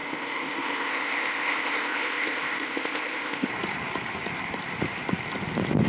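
Audience applause, an even crackling clatter of many hands, heard through a laptop's speakers. A single sharp knock near the end.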